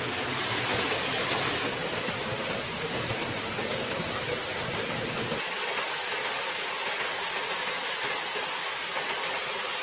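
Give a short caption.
A small forest stream running and splashing over rocks in a little cascade, a steady rushing hiss.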